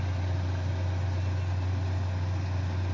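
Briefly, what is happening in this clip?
Laverda Fiatagri 3650 combine harvester running steadily while harvesting wheat.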